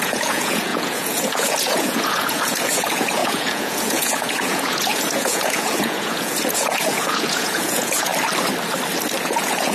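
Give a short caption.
Water lapping and small, irregular splashes around a stand-up paddleboard on calm sea water.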